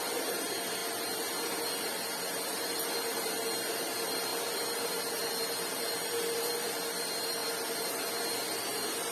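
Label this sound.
vacuum cleaner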